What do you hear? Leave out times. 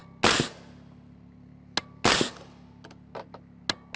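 Suppressed 300 Blackout AR-15 pistol firing 220-grain subsonic rounds semi-automatically through a JK Armament rifle-kit suppressor.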